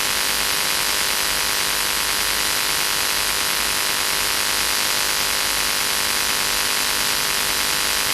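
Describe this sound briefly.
Steady static hiss with a constant electrical mains hum underneath, unchanging throughout, with no speech audible.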